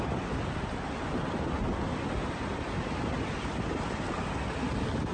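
Steady rumble of a car driving along, heard from inside the cabin, with wind on the microphone.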